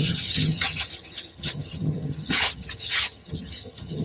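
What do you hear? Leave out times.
Bubble wrap and plastic packaging crinkling and tearing as it is pulled off and rolled up by hand, with scattered crackles.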